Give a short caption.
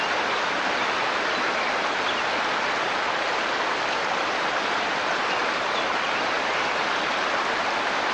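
Mountain creek flowing over rocks: a steady, even rush of running water with faint scattered small splashes.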